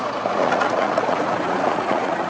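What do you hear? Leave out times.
Isuzu MU-X turbo-diesel SUV driving past on a dirt road.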